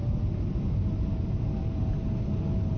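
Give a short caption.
Steady loud rumble of an airliner's engines and airflow, heard inside the cabin as the plane lands and rolls out on the runway.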